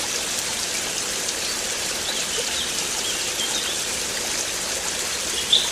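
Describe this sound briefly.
Outdoor nature recording: a steady rush of running water from a stream.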